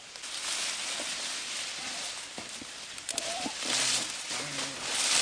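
Sweet potato vines rustling and crackling as they are handled and picked by hand, with a few sharp snaps of stems.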